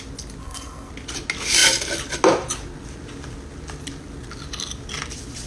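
Pringles can being handled: a short scraping rustle about one and a half seconds in, then a single sharp click.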